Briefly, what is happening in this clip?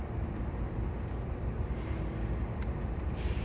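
Distant train rumbling low and steady, with a faint engine hum.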